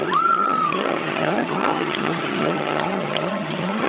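Racing personal watercraft (jet ski) engines at speed, their pitch rising and falling again and again in quick swells, over a steady engine drone.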